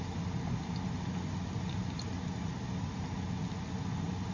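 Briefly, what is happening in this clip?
Onions and garlic sautéing in oil in a frying pan, with a faint, scattered crackle over a steady low hum.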